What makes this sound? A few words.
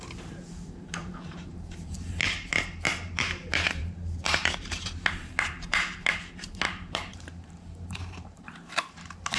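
paper mache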